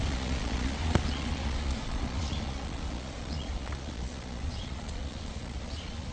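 Low steady rumble of street traffic easing off slightly, with a small bird chirping about once a second and a single sharp click about half a second in.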